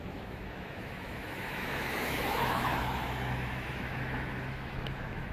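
A vehicle passing on the street, its tyre and road noise swelling to a peak about halfway through and then fading. From about the middle, a steady low hum of an engine running is heard under it.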